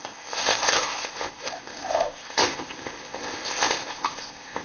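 Packaging crinkling and rustling as items are handled during unboxing, with a few sharp clicks and one louder knock about two and a half seconds in.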